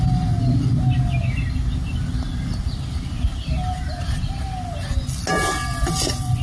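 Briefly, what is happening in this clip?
An aloo paratha frying in oil and butter in a metal kadai, sizzling steadily.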